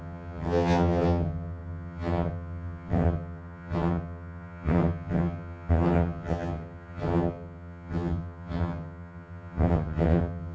Criquebeuf-sur-Seine, France - Highway bridge
An highway bridge is making horrible noises with the above trafic of cars and lorries.